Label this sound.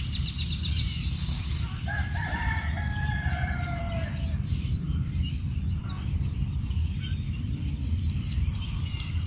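rooster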